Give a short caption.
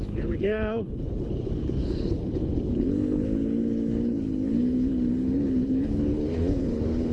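Dirt bike engine pulling hard under load up a steep climb, held at high revs with the pitch wavering as the throttle works.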